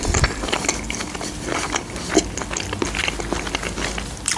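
A person chewing a mouthful of dolma with the mouth closed, close to a lapel microphone: soft wet clicks and smacks that come irregularly.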